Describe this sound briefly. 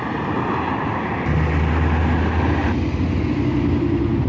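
Highway traffic passing.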